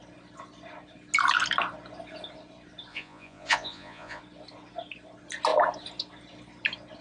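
Hot hibiscus tea ladled from a stainless-steel pot into a glass mug: short, faint pours and drips of liquid a few times, with a sharp click about three seconds in.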